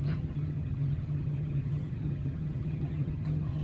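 Cabin sound of a KiHa 40 diesel railcar moving slowly: the diesel engine's steady low rumble and hum.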